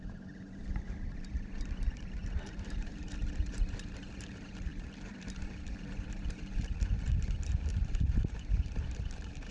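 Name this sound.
engine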